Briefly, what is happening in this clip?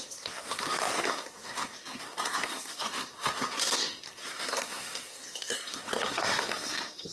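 Rustling and crinkling of a cat-treat packet, with small clicks and taps as dry cat treats are dropped onto a hard floor, in a series of short bursts.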